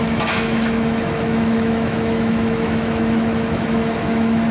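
Steady mechanical hum with a sharp metallic clack about half a second in, from the tailgate latch of a tipping farm trailer being knocked open.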